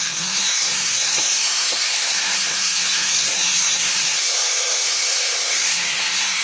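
Steady, even hiss with no clear machine tone, and a couple of faint light knocks about one and one and a half seconds in.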